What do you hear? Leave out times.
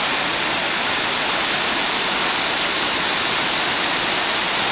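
Shallow rocky mountain stream rushing steadily over small rapids, an even, unbroken sound of running water.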